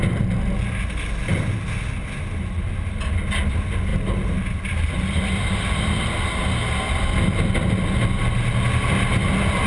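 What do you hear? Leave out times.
1951 Packard driving at road speed: a steady rumble of its straight-eight engine and road noise, with wind buffeting the microphone.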